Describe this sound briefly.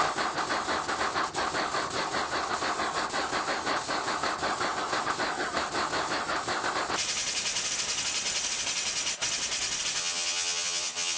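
Airless paint sprayer spraying primer onto a ceiling: the pump running with a regular pulsing under the hiss of the spray gun.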